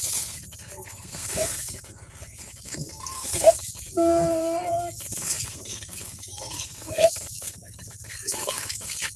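A deer being eaten alive by a Komodo dragon gives one short, steady bleating distress call about four and a half seconds in, lasting under a second. A couple of sharp clicks sound around it.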